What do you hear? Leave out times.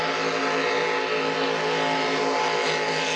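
Engines of several racing boats running flat out at a distance.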